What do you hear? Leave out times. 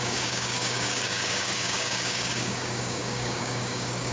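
Handheld fiber laser welder in remote cleaning mode firing at a steel plate.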